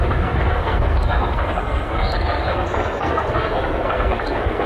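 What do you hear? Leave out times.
Steam-hauled train running past at a distance, its carriage wheels clattering over the rail joints over a continuous low rumble.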